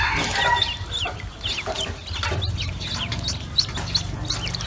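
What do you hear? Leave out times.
Ducklings peeping, many short high chirps, as they paddle about in a basin of water.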